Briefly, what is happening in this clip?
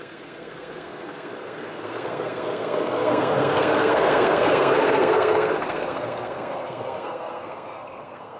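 Chevrolet hi-rail utility pickup running along the railroad track on its rail guide wheels and passing by.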